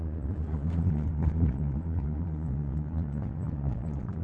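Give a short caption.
Car cabin noise: a steady low rumble of the car's engine and road heard from inside, with a few faint light ticks.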